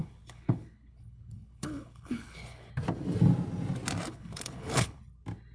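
Scraping, rustling and a few sharp knocks as a white mesh basket of potatoes is slid onto a pantry shelf and packages around it are moved, with the loudest knock near the end.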